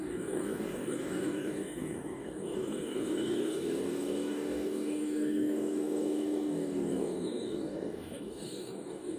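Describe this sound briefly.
Motor of a radio-controlled hydraulic wheel loader running steadily as it works soil.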